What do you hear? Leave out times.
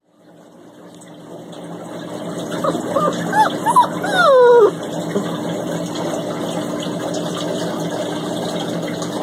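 Great Dane puppy whining for attention.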